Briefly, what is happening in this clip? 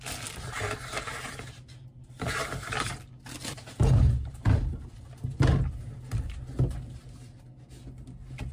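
Bottles and jars set down one after another on a stone kitchen countertop, giving sharp knocks and thunks, with stretches of rustling in between as groceries are unpacked.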